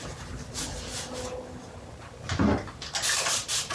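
Mostly near silence, with a brief low sound about two and a half seconds in. Near the end comes a run of faint short swishes from hand brushwork on a chalk-painted wooden buffet.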